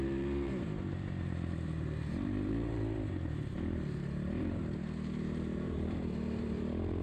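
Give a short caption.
Dirt bike engine heard from the rider's seat while riding.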